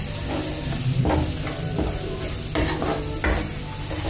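A metal spatula stirring and scraping spice masala around a stainless steel kadhai in several strokes, over the sizzle of the masala frying in mustard oil.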